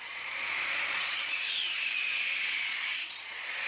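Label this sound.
angle grinder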